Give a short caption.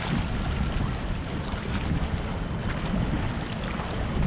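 Wind rushing over the microphone.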